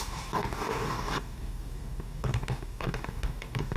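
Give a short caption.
Long fingernails tapping and scratching on a kraft-paper card, a dense run of quick clicks and scrapes.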